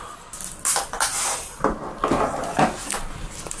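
Handling noise from hands moving a part-assembled Dyson V6 battery pack and an insulation strip: scattered light clicks, taps and rustles, with a sharper click near the end.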